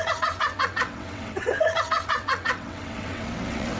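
Hearty laughter in two bouts of quick, stuttering bursts, the first in the opening second and the second from about one and a half to nearly three seconds in, over a steady low hum.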